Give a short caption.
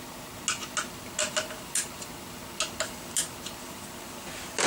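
Screwdriver tightening the screws on a small plastic-cased round CB extension speaker: scattered small clicks and ticks.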